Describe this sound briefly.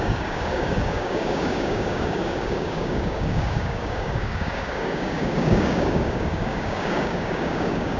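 Atlantic waves surging and breaking against a rocky cliff base, with wind buffeting the microphone.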